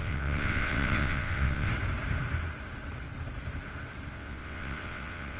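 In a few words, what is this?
wind noise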